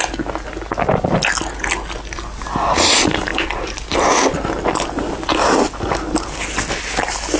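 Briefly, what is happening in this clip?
Close-up eating sounds: biting into and chewing a crusty baked bun dipped in white cream, with irregular crisp crunches and wet mouth sounds.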